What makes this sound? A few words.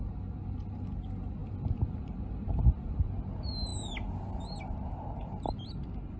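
otter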